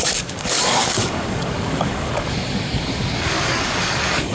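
A cleaver crushing a garlic bulb on a wooden board, with a short crackle and crunch in the first second. After that comes a steady outdoor hiss with a couple of light clicks.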